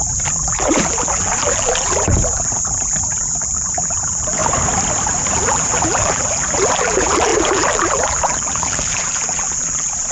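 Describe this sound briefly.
Kayak paddle strokes in slow river water.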